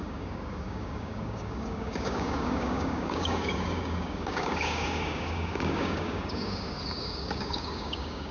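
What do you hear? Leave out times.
Tennis ball knocks on a hard court.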